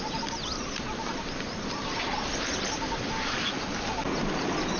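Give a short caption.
Field ambience: a steady high-pitched insect drone with faint scattered bird chirps and a few soft clicks.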